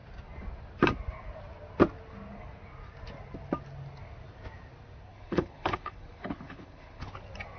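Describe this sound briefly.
Scattered wooden knocks and clatter as split firewood and wooden pallets are handled and set down.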